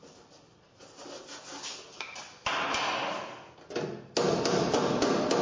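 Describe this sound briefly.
Hammer blows on the sheet-steel flange of a VAZ 2110's front end, tapping the edge down to stiffen it. The blows come in quick runs with a short metallic ring.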